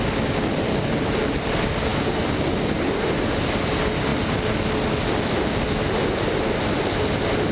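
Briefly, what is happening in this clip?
Ski-Doo snowmobile running steadily along a trail at riding speed.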